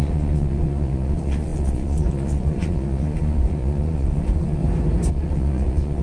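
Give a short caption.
Airbus A320 cabin noise at taxi power, heard from a window seat beside the engine: a loud, steady low rumble with a constant hum as the airliner rolls slowly along the runway.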